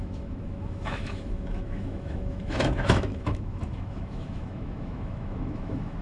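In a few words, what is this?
vending machine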